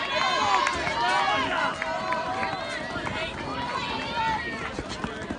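Several spectators yelling at once, voices overlapping and rising in pitch, as sprinters race past. The quick footfalls of the runners on the track sound through the voices.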